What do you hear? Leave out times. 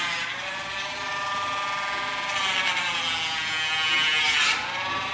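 Dremel rotary nail grinder whining as it grinds a dog's nails, its pitch dipping several times.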